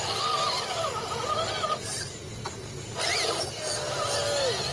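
Scale RC crawler trucks' electric motors and gearboxes whining, the pitch rising and falling with the throttle. There is a quieter stretch about halfway through, and a whine that slides down in pitch near the end.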